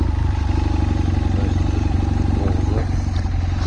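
BMW F800ST's parallel-twin engine idling steadily, with an even low pulse, moments after being started on the button on a cold morning.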